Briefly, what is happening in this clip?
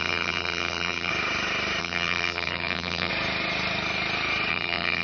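Electric diamond core drill running steadily under load as its water-cooled core bit cuts into a concrete block, a loud continuous grinding whine.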